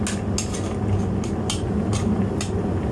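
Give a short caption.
A metal utensil clinks and taps against the side of a nonstick pot as the simmering cabbage soup is stirred.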